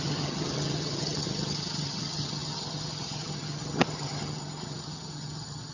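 Steady outdoor background with a high hiss and a low rumble that slowly fades, broken by one sharp click about three and a half seconds in.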